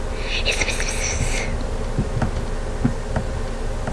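Steady low background buzz with no speech. A short breathy hiss runs from about half a second to nearly two seconds in, and a few faint ticks follow.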